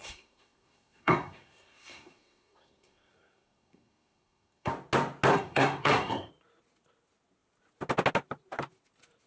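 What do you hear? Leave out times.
Scattered hard knocks and thuds on wood: a single knock.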